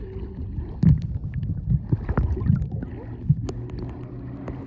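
Muffled water sloshing around a phone sealed in a plastic pouch held at and below the surface, with sharp knocks of the pouch being handled, the loudest about half a second in. A steady low hum comes in around the middle.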